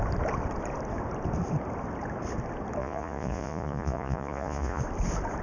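River water lapping and splashing close to the microphone, with wind on the microphone: a steady wash of noise dotted with small irregular splashes.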